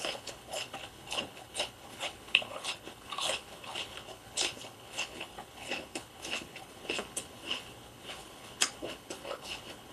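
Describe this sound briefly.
Raw onion being bitten and chewed: many short, irregular crisp sounds.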